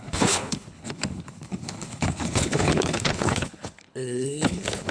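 Rustling of a brown paper bag and close handling of the phone against the microphone, full of scrapes and crackles, then a short sliding vocal sound from one of the boys about four seconds in.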